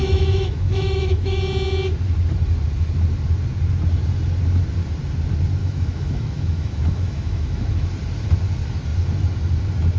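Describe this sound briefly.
Steady low rumble of road and engine noise inside a car cabin.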